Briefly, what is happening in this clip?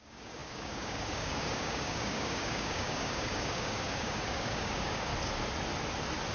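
Steady rushing of a shallow rocky creek running over small cascades.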